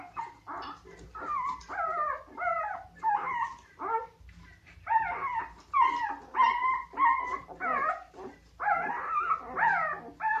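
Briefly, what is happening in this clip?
Newborn German Shepherd puppies squealing and whimpering nonstop as they jostle to nurse, many short high cries that rise and fall and overlap one another.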